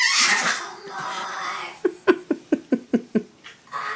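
A person's voice: a breathy sound at the start, then about two seconds in a quick run of about eight short syllables, each falling in pitch, like giggling or a playful animal voice for a puppet.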